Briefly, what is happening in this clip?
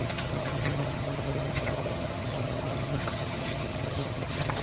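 Seibu Railway Tamako Line electric train, formation 263F, running on the rails: a steady low rumble of wheels on track, with a whine that falls slowly in pitch and a few sharp clicks.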